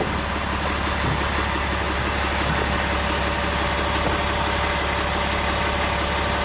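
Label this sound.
truck engine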